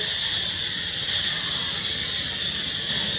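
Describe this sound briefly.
Steady, high-pitched buzzing of an insect chorus.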